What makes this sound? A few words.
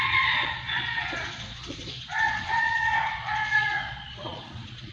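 rooster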